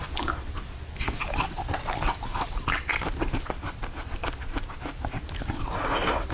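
Frozen basil-seed ice balls crunching and cracking as they are bitten and chewed close to the microphone: an irregular run of small crackling crunches, with one sharper crack about two and a half seconds in.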